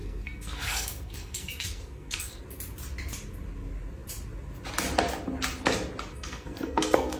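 Plastic jar of hair mask handled with a run of light clicks and taps, then scraping and clicking as its screw lid is twisted off, and one sharp click near the end.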